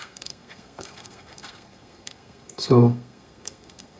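Lego plastic pieces clicking faintly as hinged panels on a brick-built robot figure are moved by hand: a quick run of small clicks at the start, a few scattered ones, and a sharper click near the end.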